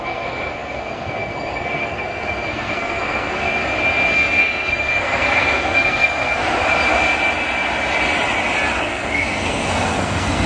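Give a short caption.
Turbofan engines of a FedEx twin-engine cargo jet.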